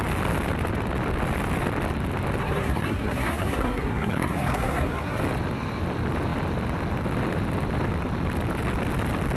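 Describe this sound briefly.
Yamaha R15M sport motorcycle's 155 cc single-cylinder engine running at highway speed under heavy wind noise on the microphone.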